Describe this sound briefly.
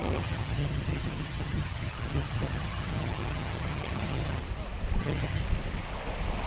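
Shallow river water running and gurgling, a steady rushing noise.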